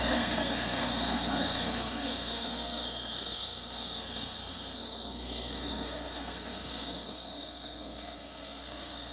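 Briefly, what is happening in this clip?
Engine-driven walk-behind concrete floor saw running steadily, its water-fed blade cutting an expansion joint into a fresh concrete slab.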